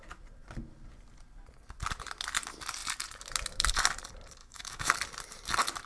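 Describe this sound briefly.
A hockey card pack's foil wrapper crinkling and being torn open by hand.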